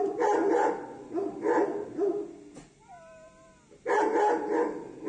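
Dogs barking in quick runs of two or three barks, with a pause about halfway through that holds one drawn-out whining cry before the barking starts again.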